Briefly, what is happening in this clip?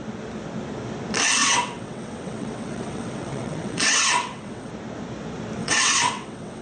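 A saw file pushed across the teeth of a Spear and Jackson dovetail saw held in a saw vise.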